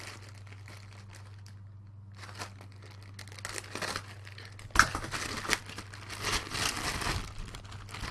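Clear plastic bag crinkling and rustling as it is handled, in a quick run of sharp crackles that starts about halfway through and grows louder. A low steady hum sits under the quieter first half.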